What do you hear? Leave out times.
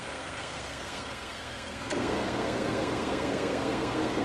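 2011 Jeep Wrangler JK's 3.8-litre V6 idling as a steady low hum under a broad hiss.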